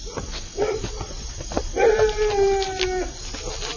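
A dog on a film soundtrack: a short whine, then one long howl that sags slightly in pitch, with a few faint knocks.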